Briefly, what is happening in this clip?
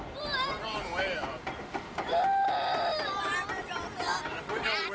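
Excited children chattering, squealing and laughing in high voices, over a steady low rumble from the raft ride.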